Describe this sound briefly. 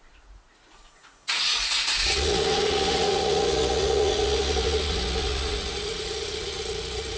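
2015 Subaru WRX's turbocharged 2.0-litre flat-four, breathing through a newly fitted STI midpipe, heard at the tailpipes.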